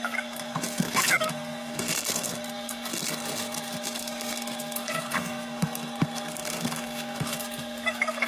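Light clicks and knocks of an RC car's electric motor and chassis parts being handled, mixed with several short squeaky calls from an animal that rise and fall in pitch, over a faint steady hum.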